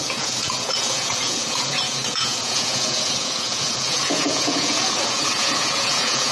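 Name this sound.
frying onions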